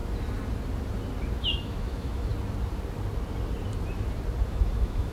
Recorded: February 2022
Location: Volcanoes National Park, Hawaii
Content: Bird calls and songs in rainforest